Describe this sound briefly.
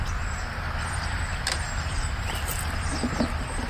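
Scattered small clicks and knocks of a screwdriver and the plastic engine cover of an Echo PB500H leaf blower being handled as the cover is unscrewed and lifted off.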